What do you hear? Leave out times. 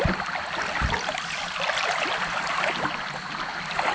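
Small lake waves lapping against a rocky shore, a steady wash of water broken by frequent little splashes.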